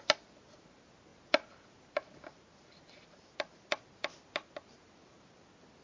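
Small plastic toy figurines clicking and tapping against a tabletop as they are handled and set down: about a dozen sharp, irregular clicks, with near silence between them.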